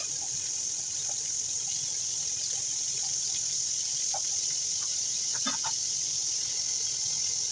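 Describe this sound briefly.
Scallops searing in hot oil in a stainless steel wok: a steady, high-pitched sizzle.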